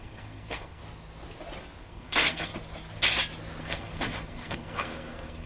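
Soft handling noises: a few brief scrapes and knocks, the two loudest about two and a half and three and a half seconds in, over a low steady hum.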